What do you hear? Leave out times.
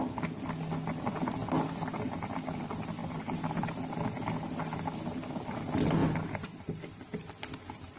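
Chicken and its sauce boiling in an aluminium pot over high heat, a steady bubbling and crackle. A few sharp clicks cut through it.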